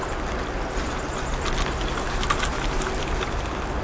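Steady rush of a flowing creek with a low rumble of wind on the microphone. A few light clicks about halfway through as the spinning rod and reel are handled.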